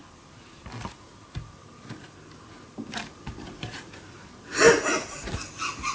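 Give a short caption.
A Bengal kitten sniffing right up against the camera microphone: short breathy bursts.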